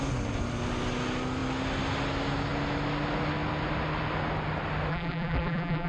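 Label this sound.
motorcycle engine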